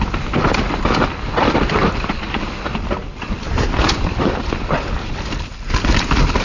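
Enduro mountain bike riding fast down a rough forest trail: tyres rattling over dirt, roots and stones, with the chain and frame clattering in quick, uneven knocks. The rattle eases briefly around two and a half seconds in and again around five and a half seconds in.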